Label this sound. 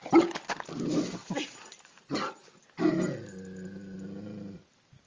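dog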